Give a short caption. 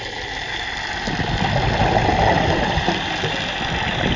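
Water sloshing and gurgling around a camera held at the surface.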